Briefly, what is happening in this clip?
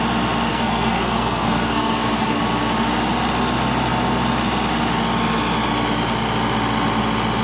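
Case 580L backhoe's Case 4-390 four-cylinder diesel engine running, its speed shifting several times.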